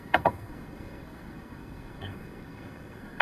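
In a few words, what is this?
click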